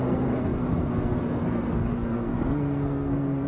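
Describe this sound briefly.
Yamaha RD350's freshly rebuilt two-stroke twin running on the move. Its note climbs under acceleration and drops sharply at gear changes.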